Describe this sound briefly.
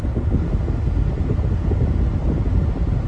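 Steady low rumble of a car's road and tyre noise heard from inside the cabin while driving at highway speed.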